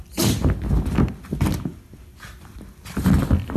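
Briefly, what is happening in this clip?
Two miniature schnauzers, an adult and a puppy, play-wrestling over a toy: scuffling, thumps on a dog bed and dog noises in three bouts.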